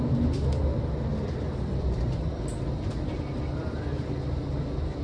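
Inside a Scania L94UA articulated bus on the move: steady low engine and road rumble, with a few short rattles and clicks from the cabin.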